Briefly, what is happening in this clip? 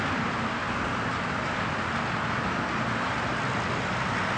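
Model trains running on a layout: a steady whirring hum of the small locomotive motors and wheels rolling on the track.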